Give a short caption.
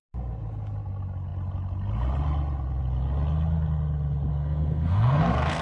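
Ram TRX pickup's supercharged V8 running, with a rush of tyre noise.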